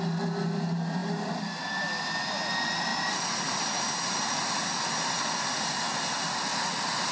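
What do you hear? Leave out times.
Jet engine running: a loud, steady rush with a thin turbine whine that climbs slowly in pitch.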